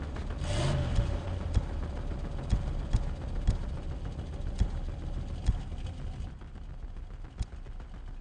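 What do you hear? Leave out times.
Pickup truck engine rumbling.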